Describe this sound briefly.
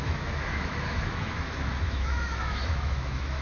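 City street ambience: a steady low rumble of passing traffic, with faint voices in the background.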